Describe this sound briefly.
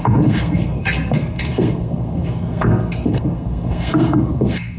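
Wooden spoon stirring sticky no-knead bread dough in a stainless steel mixing bowl.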